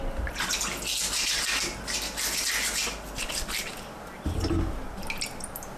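Kitchen food preparation: a sharp knock, then a run of short scraping strokes as food is cut or spread, and a low thump about four and a half seconds in.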